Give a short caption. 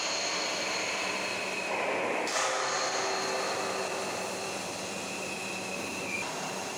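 Wire-fed robotic MIG welding arc on steel pipe.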